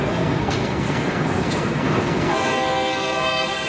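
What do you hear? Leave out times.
KCSM diesel freight locomotive sounding its horn.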